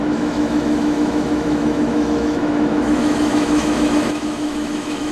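Laboratory particle-size analysis equipment running: the sample stirrer and peristaltic pump motors give a steady hum with a constant low tone.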